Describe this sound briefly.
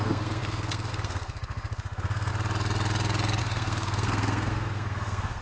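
A four-wheeler (ATV) engine runs under way.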